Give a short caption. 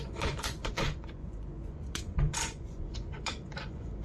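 Plastic computer keyboard keys clicking: irregular single clicks and short clusters of clicks with gaps between them, not continuous typing. A faint steady low hum runs underneath.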